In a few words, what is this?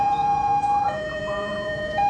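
crossing siren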